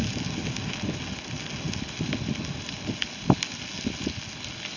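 Fire burning through the wreckage of a snowmobile trail groomer: a low, steady rumble with scattered crackles and pops, one sharper pop about three and a half seconds in.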